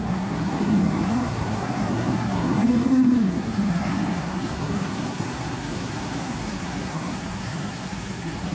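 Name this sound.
car engine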